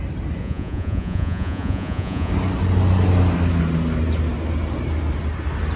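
Low engine hum of a passing motor vehicle, swelling about two and a half seconds in and easing off again, over light outdoor background noise.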